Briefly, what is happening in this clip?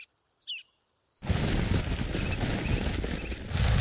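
Light knocks and taps of small objects being set down.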